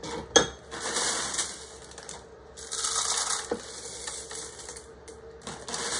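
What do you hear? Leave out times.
Corn flakes being semi-crushed: crisp crunching and crackling in several bursts.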